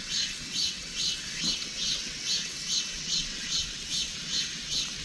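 Insects calling: a steady high buzz with a rhythmic run of short falling chirps, about two or three a second.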